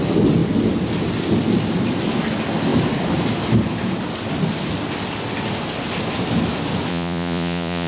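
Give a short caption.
Monsoon thunderstorm: steady rain falling.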